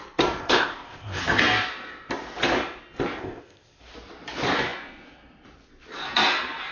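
Aluminium platform step ladder clanking and rattling as it is carried about, with a string of irregular knocks and clatters.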